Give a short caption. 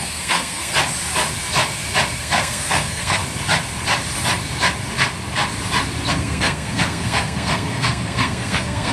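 SNCF 141R Mikado steam locomotive pulling away.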